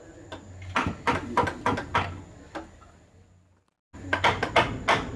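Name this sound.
chisel and mallet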